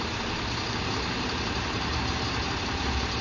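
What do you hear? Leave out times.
Ford F750 crane truck's engine running steadily to power the IMT knuckle-boom crane's hydraulics as the boom is worked.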